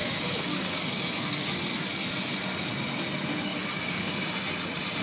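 Glassblowing torch flame hissing steadily while glass is heated in the fire.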